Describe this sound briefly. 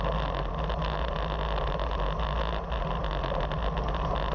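Steady wind rush over a bicycle-mounted action camera's microphone, mixed with tyre and road noise, while riding at race speed in a group of road bikes.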